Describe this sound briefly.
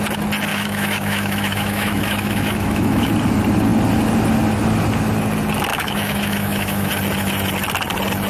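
BMW G310R's 313 cc single-cylinder engine running steadily as the motorcycle is ridden.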